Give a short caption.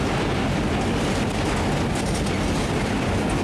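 Series 661 (EMD G16) diesel locomotive running steadily at speed, heard from the cab: a loud, even mix of its two-stroke diesel engine and its wheels rolling over the rails of a steel truss bridge.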